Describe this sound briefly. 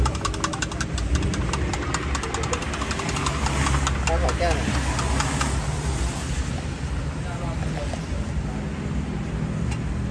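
A nearby engine runs with a steady low hum, over the light clinking of a metal spoon stirring milk in a glass measuring jug.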